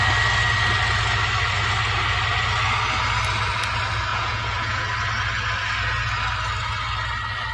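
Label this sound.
engine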